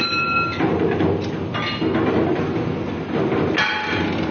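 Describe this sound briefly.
Heavy workshop press running steadily while a mild-steel truck rim plate is handled at it, with irregular clanks and knocks of steel on steel.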